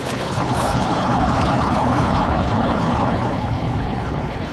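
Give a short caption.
Traffic noise.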